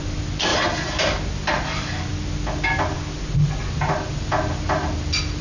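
Plastic clips of a fabric grass-catcher bag clicking over the metal catcher frame as a flat-blade screwdriver levers them on. About ten sharp clicks, irregularly spaced, with a dull knock about three and a half seconds in.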